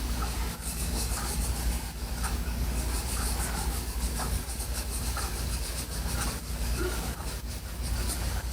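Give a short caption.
Felt-tip marker rubbed over paper in many quick, irregular strokes, colouring in a drawing; faint.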